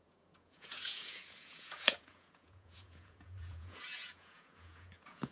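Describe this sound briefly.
Pencil scratching on a wooden board as it is marked, with rustling handling noise in between and a few sharp clicks and knocks.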